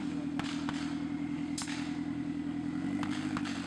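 Off-road buggy's engine running hard at high, steady revs as it climbs out of a trench, dipping briefly about three seconds in. Several sharp knocks and clatters sound over it.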